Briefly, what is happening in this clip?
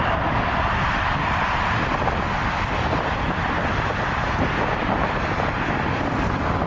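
Steady jet engine noise of an Airbus A330-300 with Rolls-Royce Trent 700 engines climbing out after takeoff and passing away overhead.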